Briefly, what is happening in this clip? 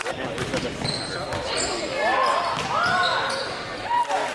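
Basketball game on a hardwood gym court: sneakers squeak repeatedly in short chirps, the ball bounces, and players and the crowd call out.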